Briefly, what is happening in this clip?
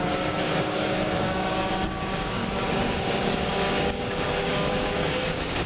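Lexus IS300 race car's inline-six engine heard from inside the cockpit at full throttle.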